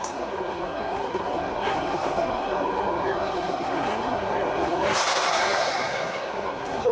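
Seibu 3000 series electric train standing at a station, heard from the cab: a steady hum of onboard equipment with one constant tone, and a short hiss about four and a half seconds in.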